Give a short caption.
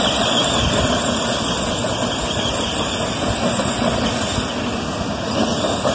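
Arrma Granite Voltage RC monster truck's brushed electric motor whining as it drives over grass, swelling louder several times with bursts of throttle.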